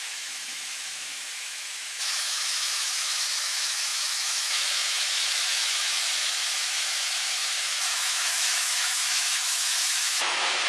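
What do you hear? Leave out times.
Makanek sausages sizzling in hot olive oil in a stainless steel frying pan: a dense frying hiss that starts as the sausages go into the oil.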